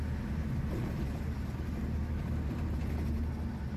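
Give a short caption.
Steady engine and road noise heard from a moving vehicle in traffic.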